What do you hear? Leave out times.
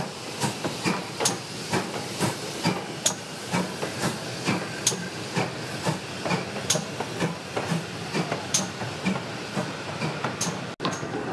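GWR Manor-class 4-6-0 steam locomotive No. 7820 Dinmore Manor hauling a goods train slowly past.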